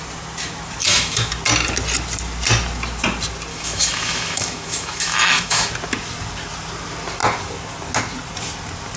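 Irregular small clicks and taps of metal tweezers and small parts against an opened smartphone's frame and board during reassembly, about a dozen in all, the sharpest about one and two and a half seconds in.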